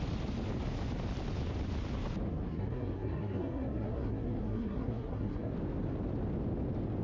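Motorboat running at speed: heavy wind buffeting the microphone over the rush of water along the hull. The high hiss of spray falls away about two and a half seconds in, and the sound cuts off sharply near the end.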